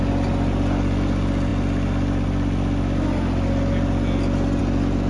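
Three-cylinder Vanguard diesel engine of a Toro Wheel Horse 523 DXi ride-on mower running steadily, with a brief dip in its note about three and a half seconds in.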